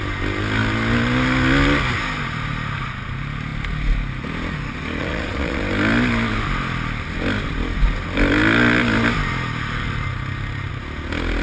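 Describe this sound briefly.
KTM 450 XC-F dirt bike's single-cylinder four-stroke engine under hard riding, its pitch rising and falling repeatedly as the throttle is opened and shut, heard up close from a helmet-mounted camera.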